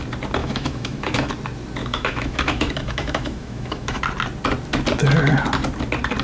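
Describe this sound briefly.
Typing on a computer keyboard: irregular runs of quick keystrokes with short pauses between them.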